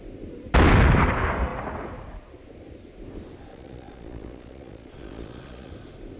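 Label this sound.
boom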